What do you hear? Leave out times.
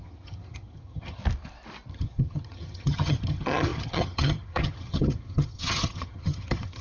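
Steel crowbar prying up and scraping at the old flat-roof covering at the roof edge.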